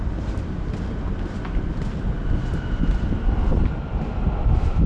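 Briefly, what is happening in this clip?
An electric train passing on nearby tracks.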